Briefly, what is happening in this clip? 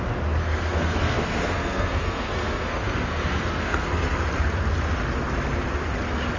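Steady wash of sea water with wind on the microphone, over a low, steady rumble.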